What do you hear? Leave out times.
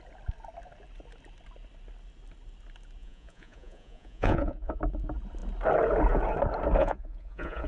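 Underwater sound through a diving camera's housing: water rushing and gurgling with scattered sharp clicks and knocks.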